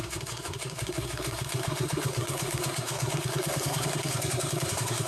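Japanese-made Singer 15 clone sewing machine running steadily, its motor humming under a rapid, even clatter of needle strokes as a heavy-duty needle stitches through cowhide leather about 1 mm thick. It sews through without bogging down, a sign of a strong, freely running machine.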